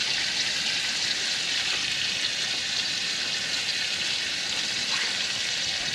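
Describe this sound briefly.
Meat sizzling on a small camp grill heated by solid fuel tablets.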